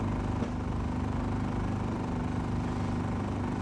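A small engine running steadily at one constant pitch, with no revving.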